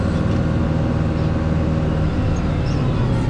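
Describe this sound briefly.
Tractor engine running hard to drive a tractor-mounted eight-foot Farm King snowblower, heard from inside the cab. Its pitch sags at times as the blower bites into heavy, wet snow and loads the engine down.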